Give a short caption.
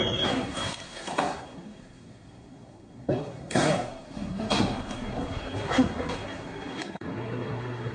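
Hotel passenger elevator in use: its doors slide open and shut and the car runs.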